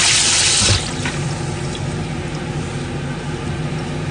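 Kitchen tap running into a stainless steel sink as hands are rinsed under it, shut off about a second in. A steady low hum carries on after it.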